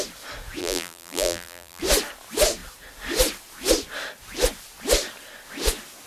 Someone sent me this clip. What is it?
Fighting Whoosh 4
By swinging our badminton racket through the air, we created something that sounds like an arm or a leg that makes a fighting whoosh sound through the air.
Air, Fly-by, Foley, Swing, Slash, Move, Whoosh, Leg, Wind, Punch, Arm, Slap